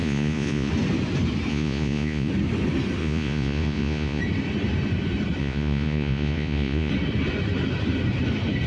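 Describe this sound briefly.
Freight train of gondola cars rolling past close by: a steady rumble with the clatter of steel wheels on the rails, unchanging throughout.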